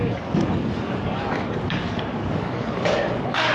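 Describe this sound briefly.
Spectators talking in the background.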